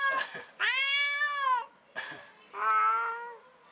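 Angry black cat yowling: a run of long, loud, drawn-out calls with a shorter one in between, a threatening, defensive cry.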